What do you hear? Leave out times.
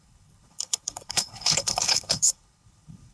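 A quick run of metallic clicks and rattles.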